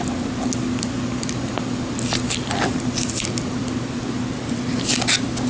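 Foil-laminate MRE peanut butter pouch crinkling and crackling in the fingers as the peanut butter is squeezed out of it: faint scattered crackles, with a longer rustle near the end.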